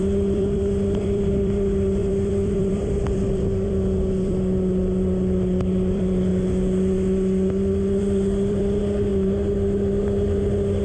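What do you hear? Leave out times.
Bicycle riding along a wet street.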